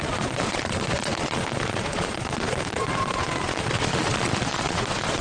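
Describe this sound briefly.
Heavy rain: first a dense, irregular patter of raindrops striking a car's windshield and body.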